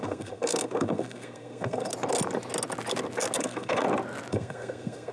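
Socket ratchet on an extension clicking as it loosens the 10 mm bolts that hold a throttle pedal assembly to the car's floor, in irregular runs of sharp clicks with a few metal clinks.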